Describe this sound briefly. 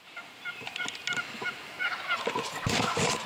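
Wild turkey gobbling.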